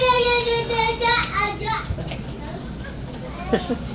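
A young child's high-pitched voice: one long drawn-out call of about a second and a half, then a few shorter calls, with a brief vocal sound near the end.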